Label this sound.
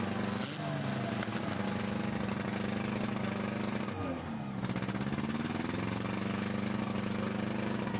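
car engine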